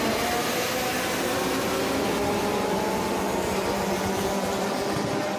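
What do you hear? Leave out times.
A field of race cars accelerating away together, many engines revving at once with overlapping rising tones.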